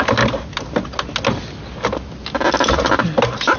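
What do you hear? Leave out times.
Irregular plastic clicks, knocks and rattles of a 2006 Toyota 4Runner's climate control panel being handled after it has been pulled out of the dash. The sounds come in three clusters.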